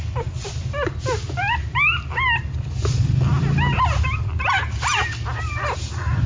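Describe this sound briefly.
Newborn puppies nursing at their mother, letting out many short high squeaks and whimpers, one after another.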